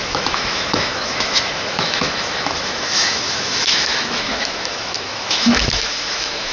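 Handling noise from a small handheld camera being moved about: scattered light clicks and rustles over a faint hiss, with a low bump about five seconds in.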